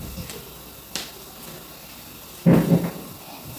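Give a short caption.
Handling noises from hands working an applique onto the satin sleeve and dress on the dress form.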